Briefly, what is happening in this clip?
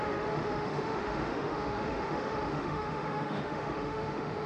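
Jet engines of an ANA Boeing 787 landing and rolling out on the runway.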